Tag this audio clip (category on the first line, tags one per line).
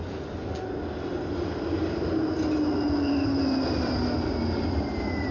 Sound effects > Vehicles
Vehicle
Tram